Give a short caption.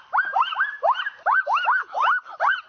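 A chorus of animal calls.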